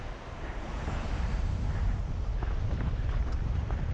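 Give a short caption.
Wind buffeting a GoPro action camera's microphone while a mountain bike runs down a rough trail, with scattered knocks and rattles from the bike over the ground.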